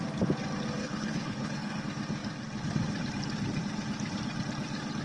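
Small boat's outboard engine idling steadily as a low rumble, with one short knock about half a second in.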